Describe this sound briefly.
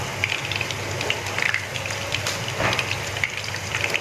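Battered small shrimp fritters frying in hot oil in a pan.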